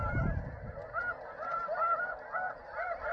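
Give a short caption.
Snow geese calling: a constant din of many short, high, overlapping honks. A few low bumps break in irregularly.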